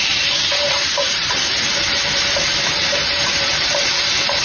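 Diced chicken cartilage sizzling in hot oil in a nonstick frying pan, just added, with a scattering of light clicks from wooden chopsticks stirring the pieces against the pan.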